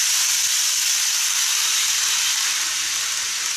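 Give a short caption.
N-gauge model electric trains running on the track.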